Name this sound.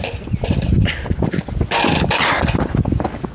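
footsteps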